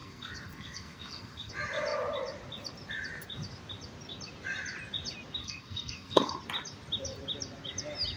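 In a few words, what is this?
bird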